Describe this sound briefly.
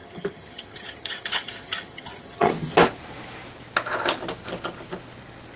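Irregular metallic clicks, taps and scrapes of brass radiator valve fittings being handled and fitted onto copper pipe.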